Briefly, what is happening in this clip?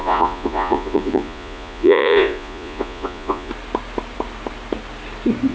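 Playful mouth sounds.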